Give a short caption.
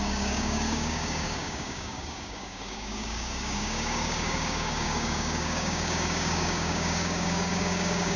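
Bulldozer's diesel engine working under load.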